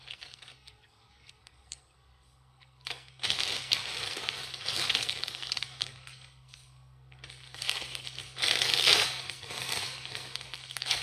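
A plastic bag crinkling and rustling as it is handled, faint with a few clicks at first, then loud and continuous in bursts from about three and a half seconds in. A steady low hum runs underneath.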